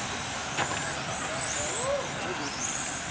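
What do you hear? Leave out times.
RC race cars running laps, their motors giving short high whines that rise in pitch again and again as the cars accelerate down the straights, with a few sharp clicks among them.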